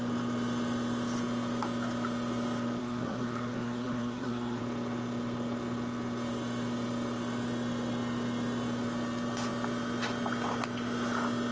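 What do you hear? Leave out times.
Electric pottery wheel motor humming steadily with a thin whine above it, as very wet clay is centred by hand on the spinning wheel head.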